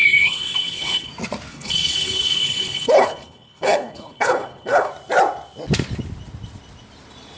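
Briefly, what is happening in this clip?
Dogs greeting through a gate: three short, high, rising whines.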